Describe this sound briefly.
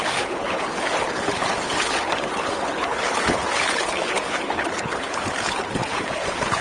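Steady water splashing and lapping around a moving kayak heard close to the water line, with scattered sharper splashes.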